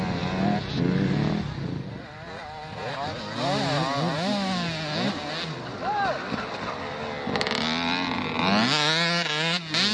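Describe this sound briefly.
Off-road dirt-bike engines revving up and down as the motorcycles race along the track, the pitch rising and falling with each throttle change.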